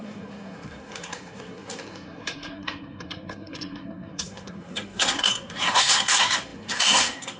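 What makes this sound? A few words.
dishes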